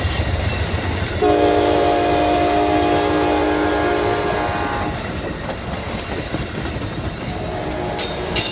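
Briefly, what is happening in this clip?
Horn of the arriving Amtrak Carolinian passenger train's locomotive sounding three long blasts and one short one, over the steady rumble of the diesel engine and the wheels clacking on the rails.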